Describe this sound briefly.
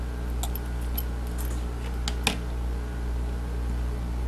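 Sparse small clicks and taps from handling an iPhone 6 and a precision screwdriver during disassembly: seven or eight sharp ticks spread unevenly.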